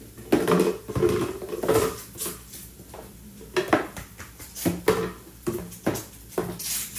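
Small plastic toy animals and a clear plastic jar tapping and clattering against plastic booster-seat trays, in irregular knocks about a second or less apart.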